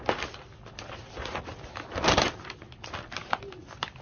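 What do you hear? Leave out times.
Paper sewing pattern rustling and crinkling as it is folded into a pleat and pressed flat on a table by hand.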